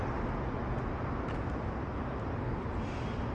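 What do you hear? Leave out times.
Downtown street ambience: a steady hum of road traffic.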